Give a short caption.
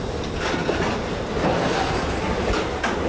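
Freight train's container wagons rolling steadily past at close range, wheels clicking over rail joints.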